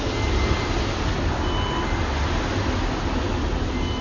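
KONE MonoSpace elevator car with its doors closing, over a steady low rumble. A short high beep sounds about two seconds in.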